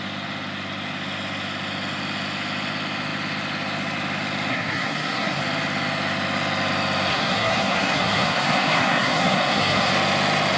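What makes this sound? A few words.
tractor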